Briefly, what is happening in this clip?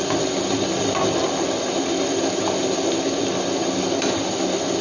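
Gulab jamun balls deep-frying in hot oil, a steady sizzle, with four sharp clicks of a metal slotted spoon against the pan.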